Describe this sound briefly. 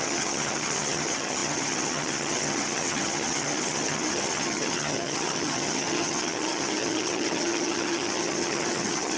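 1983 Heidelberg SORKZ offset printing press running: a steady, even mechanical hiss and whir with no distinct beat.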